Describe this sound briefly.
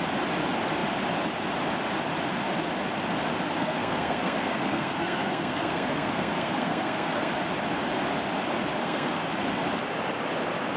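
Mountain river cascading over granite ledges in a series of small waterfalls: a steady, loud rush of white water.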